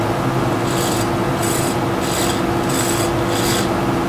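A hobby servo plays back a hand-recorded walking motion. Its motor and gears buzz faintly in about five short bursts, roughly two-thirds of a second apart, starting about a second in.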